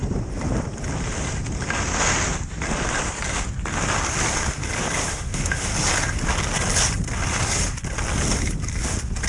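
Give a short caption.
Ski edges scraping over firm groomed snow.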